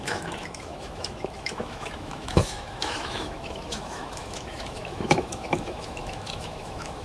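Bowls of pho being eaten: spoons and chopsticks click and knock against bowls amid soft liquid sounds of broth. The clicks are light and scattered, with a couple of sharper knocks about two and a half and five seconds in.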